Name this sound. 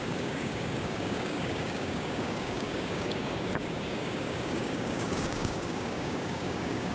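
river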